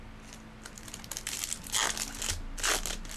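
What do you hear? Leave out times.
Crinkling and rustling of plastic and card stock as trading cards are handled.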